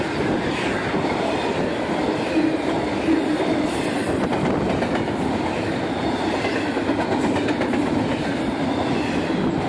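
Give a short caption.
Double-stack container and trailer cars of an intermodal freight train rolling past: a loud, steady rumble and clatter of steel wheels on the rails.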